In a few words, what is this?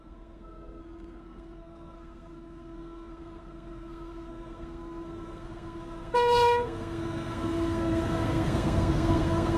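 freight train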